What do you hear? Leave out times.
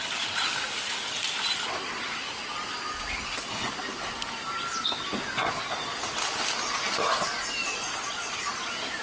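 Natural ambience of a forest clearing: scattered bird chirps and calls over a steady background hiss, broken by a few sharp clicks or knocks.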